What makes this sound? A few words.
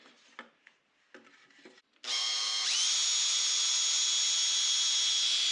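drill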